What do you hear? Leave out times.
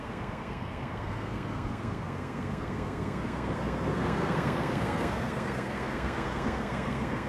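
Street traffic: vehicle engines running with a steady low hum and tyre noise.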